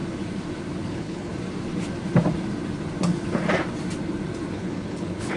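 Steady low hum in a workshop, with a few knocks and clinks of hand tools being moved and set down, the loudest about halfway through.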